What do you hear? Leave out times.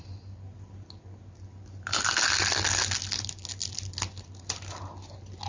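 Crisp fried keema samosa pastry crunching in a series of short, irregular crunches.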